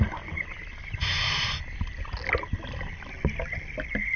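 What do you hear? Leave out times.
Underwater diver's breathing through a regulator.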